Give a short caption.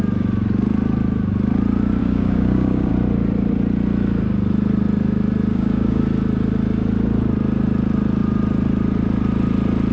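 Quad bike (ATV) engine running steadily as the quad is ridden.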